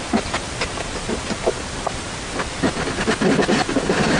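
A few light knocks as the workpiece is set on the bench, then a hand rip saw cutting along the grain, starting about three seconds in: quick, rasping strokes that grow louder toward the end, played back sped up.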